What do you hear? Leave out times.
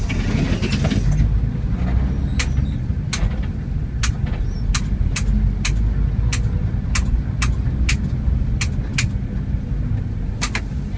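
Bus engine running, heard from inside the passenger cabin as the bus pulls away and drives on, a steady low rumble.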